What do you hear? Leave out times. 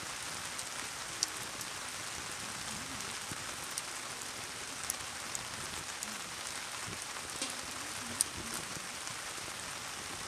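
Wood campfire crackling.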